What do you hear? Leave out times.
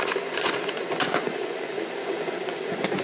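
Coffee beans poured into the metal hopper of a Zassenhaus hand coffee grinder, rattling and clicking in scattered bursts over a steady background hum.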